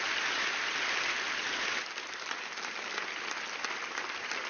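Audience applauding, a dense steady clapping that thins out about two seconds in into lighter applause with separate claps standing out.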